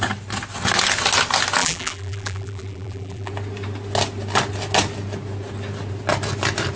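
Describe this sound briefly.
Kitchen knife scraping as it cuts through a tray-baked blondie on parchment paper, with the paper crinkling, in short scattered strokes over a steady low hum.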